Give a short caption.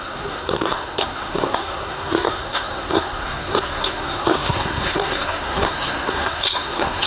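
Close-miked chewing of crunchy green papaya salad.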